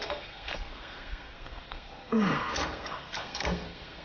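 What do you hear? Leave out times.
Irregular metal clicks and clanks from a high-lift farm jack being handled.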